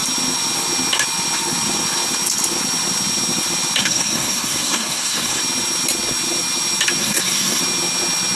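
Scattered sharp clicks, about seven at uneven intervals, over a steady faint hiss with a thin high whine: hand work on a Bridgeport milling machine while its head is trammed with a dial indicator.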